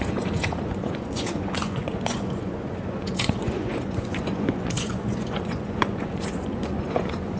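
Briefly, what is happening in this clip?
Close-miked chewing of masala-fried hard-boiled eggs.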